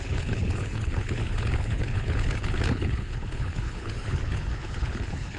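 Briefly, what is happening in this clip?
Mountain bike being ridden over rough ground, with tyres and frame rattling and wind buffeting the microphone.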